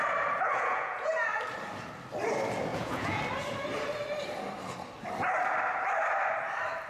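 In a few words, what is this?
dog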